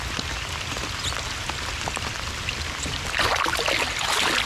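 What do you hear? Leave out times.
Steady rain falling on the lake and on rain gear, with scattered drops ticking.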